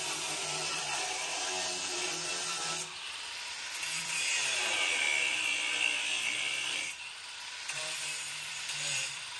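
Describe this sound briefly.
Angle grinder with a cut-off wheel cutting through a steel pickup frame rail, the motor note sagging and recovering as the wheel bites.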